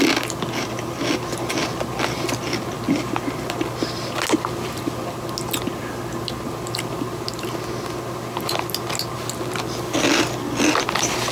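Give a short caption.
Crunching and chewing of crispy Japanese fried-potato stick snacks.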